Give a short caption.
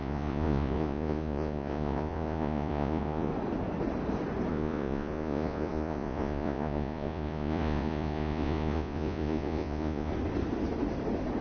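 Freight cars of a mixed freight train rolling past: a steady rumble and clatter of steel wheels on the rails, with fine rapid clicking.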